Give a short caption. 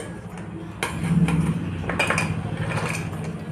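A steel spoon clinking and scraping on a plastic plate, and peanuts and cashews rattling as they are tipped into a stainless-steel mixer-grinder jar.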